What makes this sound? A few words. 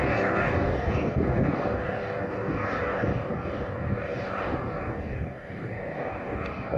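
airplane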